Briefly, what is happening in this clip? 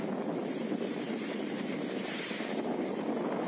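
Rain falling steadily on an umbrella overhead, a dense, even noise without pauses.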